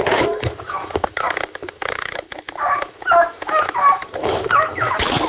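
Hunting dogs baying on a rabbit's track: many short, pitched calls. A few sharp knocks come near the start and about four and a half seconds in.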